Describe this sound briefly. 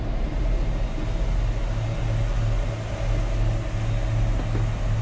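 Inboard engine of a 1955 Chris-Craft Corsair cruiser running steadily under way, a loud, even low drone heard through the cabin.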